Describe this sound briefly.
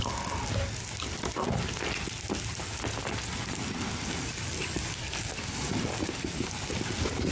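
Close-miked chewing and mouth sounds of a person eating: many small crackling clicks over a steady hiss.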